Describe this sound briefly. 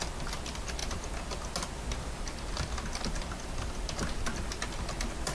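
Typing on a computer keyboard: irregular keystrokes clicking.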